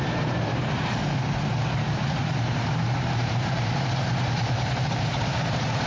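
A pack of street stock race cars' engines running together in a steady low drone as the field rolls past close by in double file.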